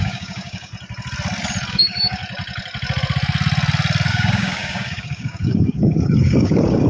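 Engine of a slow-moving vehicle running with a steady low putter, a brief high chirp about one and a half seconds in. From about five and a half seconds in, wind buffets the microphone and covers the engine.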